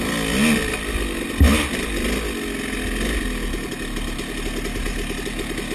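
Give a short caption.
Off-road dirt bike engine at low speed, its pitch rising and falling again and again with the throttle.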